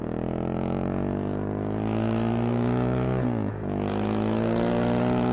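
KTM 690 SMC-R's single-cylinder engine pulling under acceleration. Its pitch climbs steadily, drops sharply about two-thirds of the way through as it shifts up a gear, then climbs again.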